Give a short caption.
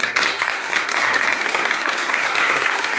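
Audience applauding.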